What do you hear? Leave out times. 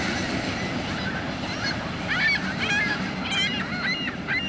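Freight train of tank cars rolling past with a steady low rumble that slowly fades.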